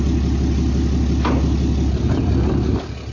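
A truck engine idling steadily, with two sharp knocks from the trailer's steel ramps being handled, one before the middle and one near the end. The idle cuts off about two and a half seconds in.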